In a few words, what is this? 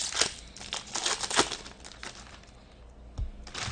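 card pack wrapper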